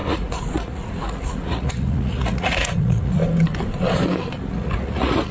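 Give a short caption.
Close-miked chewing of refrozen ice coated in buckwheat powder: dense crunching and crackling.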